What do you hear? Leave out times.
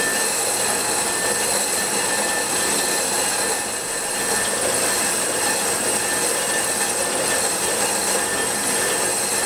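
Accu-Turn 8944 brake lathe taking a slow cut on a brake drum: the spinning drum and cutting bit give a steady, even metallic ringing with several high steady tones, over the lathe's running motor.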